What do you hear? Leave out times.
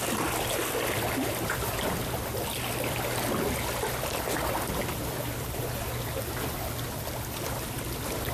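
Seawater lapping and sloshing irregularly against the shore rocks, over a steady low hum, with a few sharp clicks.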